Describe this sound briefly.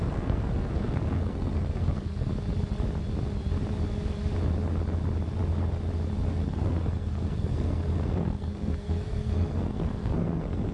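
3DR Solo quadcopter's electric motors and propellers running steadily in flight, heard close up from the drone's own camera: a loud whir with a thin high whine above it.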